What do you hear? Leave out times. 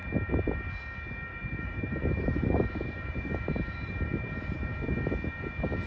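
Union Pacific ES44AC diesel locomotive sounding its multi-chime air horn in the grade-crossing pattern: two long blasts, a short one.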